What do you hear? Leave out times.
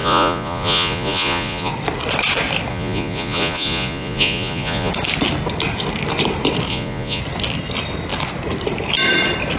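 Close-miked eating sounds.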